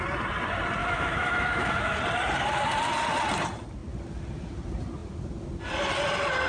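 Electric motor and drivetrain whine of a Traxxas TRX-4 Bronco RC crawler driving, rising in pitch about two and a half seconds in. It cuts out for about two seconds near the middle and then returns, over a low rumble.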